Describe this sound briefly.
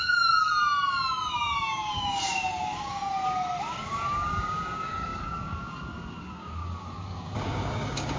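Fire engine siren wailing in long rising-and-falling sweeps.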